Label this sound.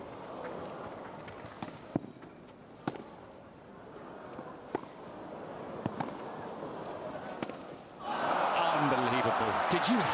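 tennis ball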